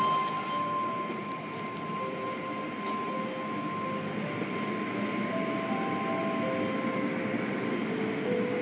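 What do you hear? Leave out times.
Automatic car wash running over the car, heard from inside it: cloth brushes scrubbing and water spraying and running down the glass, over a steady mechanical rumble.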